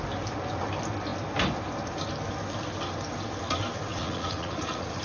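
Chopped leek frying in hot oil in a wok: a steady, soft sizzle, with a single sharp click about one and a half seconds in.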